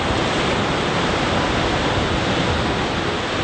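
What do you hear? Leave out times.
Lake Michigan waves washing in over a rocky shoreline.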